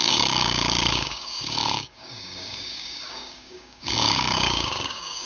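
A sleeping man snoring: two loud snores about four seconds apart, each lasting about two seconds, with quieter breathing between them.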